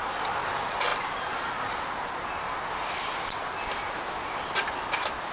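Soft handling sounds of cotton wick being coiled by hand into a metal tin, with a few light ticks and one sharp click a little before the middle.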